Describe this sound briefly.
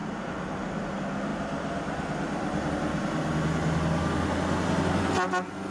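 Heavy truck engine, the V8 of a Scania R580 prime mover, pulling a loaded multi-axle low-loader, its note climbing and swelling as it accelerates past, over steady road and traffic noise.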